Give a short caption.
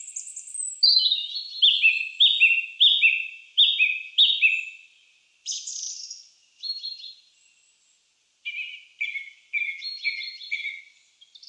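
A songbird singing: phrases of quick, high, falling notes repeated several times, with short pauses between the phrases.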